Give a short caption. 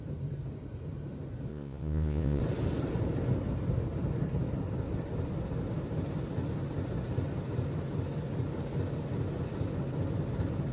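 Diesel switcher locomotive No. 958's engine idling.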